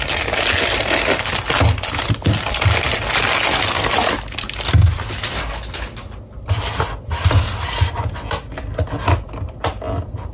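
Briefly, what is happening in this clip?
Clear plastic packaging bag crinkling and tearing as it is cut open with small scissors and pulled off a plastic toy part.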